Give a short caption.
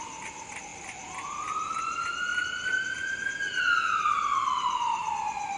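Ambulance siren wailing.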